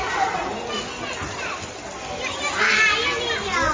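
Children's voices chattering and calling out while playing, with one loud, high-pitched shout about three seconds in.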